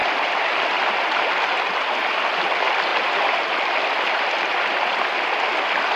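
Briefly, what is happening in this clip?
Shallow rocky stream running over stones, a steady, unbroken rush of water.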